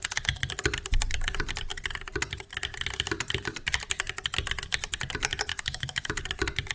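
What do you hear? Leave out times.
Fast, continuous typing on a Mechmini2 mechanical keyboard with lubed vintage Cherry MX Black linear switches and a 2 mm copper plate: a steady stream of key clacks.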